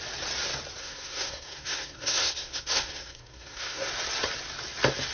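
Tissue paper crinkling and rustling as hands lift a wrapped package out of a tissue-lined box, with a sharp click near the end.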